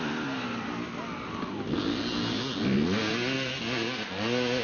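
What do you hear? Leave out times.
Dirt bike engines revving up and down in short, repeated throttle blips as riders pick their way over a log obstacle, with several bikes overlapping.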